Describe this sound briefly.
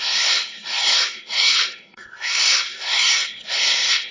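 Cockatoo screeching.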